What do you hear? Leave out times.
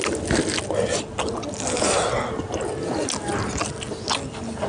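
Close-up eating sounds of rice and pork curry eaten by hand: chewing with many irregular wet mouth clicks and smacks, along with fingers mixing and scraping rice on the plate.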